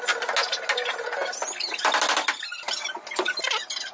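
Handling noise from flat-pack furniture assembly: panels and hardware clicking, knocking and scraping on a tile floor, with some squeaks. About halfway through comes a short burst of rapid, even ticking, the loudest sound.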